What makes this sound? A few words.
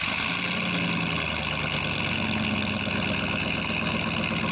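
truck engine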